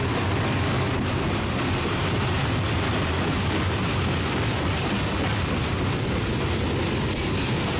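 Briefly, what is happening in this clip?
Freight train cars rolling past close by: a steady, loud rumble of steel wheels on the rails that does not let up.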